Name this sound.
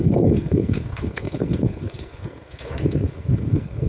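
carabiners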